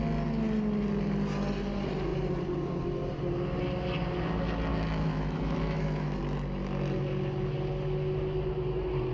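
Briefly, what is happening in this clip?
IMSA sports-prototype and GT race cars accelerating hard past, one after another. Their engines climb in pitch and drop sharply as they shift up and go by, with engine sound the whole time.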